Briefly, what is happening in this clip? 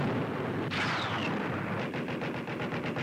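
Shipboard anti-aircraft gunfire.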